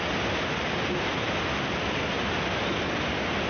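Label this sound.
wind in trees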